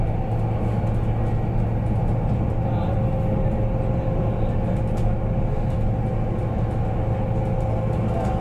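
Steady cabin noise of a BYD K9UB battery-electric bus on the move: road and tyre rumble, with a steady whine from the electric drive.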